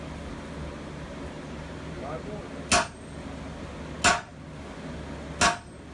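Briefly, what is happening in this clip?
A striker's sledgehammer hitting hot steel on an anvil, driving a drift through the eye of a forged hammer head.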